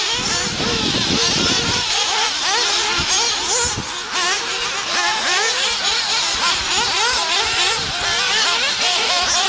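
Several radio-controlled off-road buggies' small engines buzzing at high pitch, each rising and falling constantly as the cars accelerate and slow around the track.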